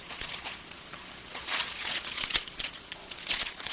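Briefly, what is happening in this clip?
Clear HDPE plastic bags crinkling and rustling as they are handled and unwrapped, with scattered clicks and taps.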